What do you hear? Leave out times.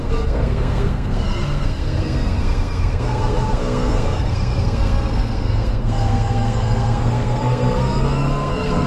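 Volvo 544 Sport racing car's four-cylinder engine heard from inside the cabin, running at racing revs under load. The pitch holds.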